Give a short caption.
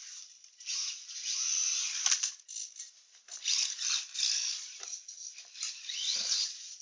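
Losi Micro Desert Truck's small brushed electric motor and gears whining in short throttle bursts, the pitch rising and falling. A few sharp knocks come as the little truck hits the wooden ramp and tile floor.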